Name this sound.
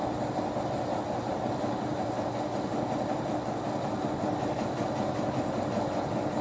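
washing machine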